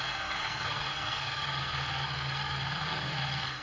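Cordless drill spinning a small sanding drum against the wood inside a Stratocaster body's horn cutaway, sanding out old paint. It runs steadily, then stops suddenly near the end.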